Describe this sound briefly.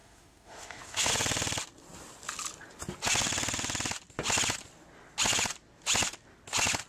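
Airsoft electric rifle (AEG) firing on full auto.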